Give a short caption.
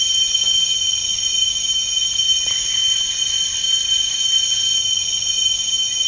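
Chorus of rainforest insects calling together, several steady high-pitched calls layered over one another, some of them pulsing, with a few faint clicks.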